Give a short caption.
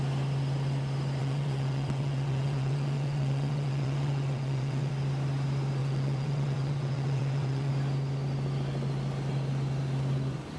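Helicopter in flight heard from inside the cabin: a steady, loud drone of rotor and engine with a strong low hum and rushing wind noise.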